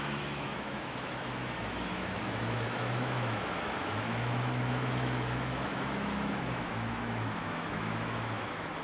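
Street traffic noise: a steady low engine hum from vehicles on the road, with a general urban rumble.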